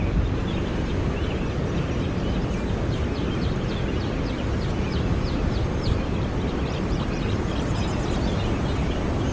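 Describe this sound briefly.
Steady low rumble of wind buffeting the microphone.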